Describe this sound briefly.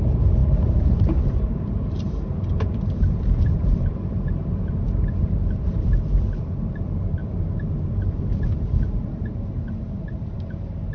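Car cabin noise while driving in city traffic: a steady low engine and road rumble with light rattles.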